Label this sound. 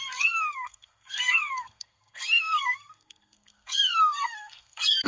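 fox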